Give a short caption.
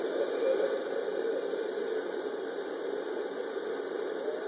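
A steady low rumbling noise, with faint wavering barred owl calls rising and falling over it a few times.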